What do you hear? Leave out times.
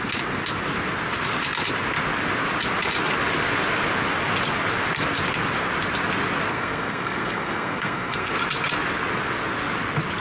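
Scattered small metallic clicks and clinks at irregular moments as little bolts and nuts are handled and fitted through an MDF spoilboard into the aluminium bed of a CNC router, over a steady hiss.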